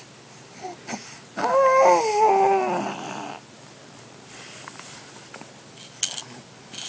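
Baby's drawn-out vocal call about one and a half seconds in, lasting roughly two seconds and dropping in pitch at the end, followed by a few faint clicks.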